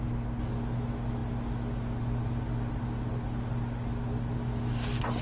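A steady low machine hum throughout, with a brief crackling rustle of a comic book's glossy page being turned about four and a half seconds in.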